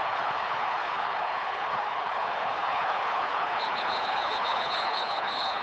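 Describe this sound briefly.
Large football-stadium crowd cheering in a steady, dense roar.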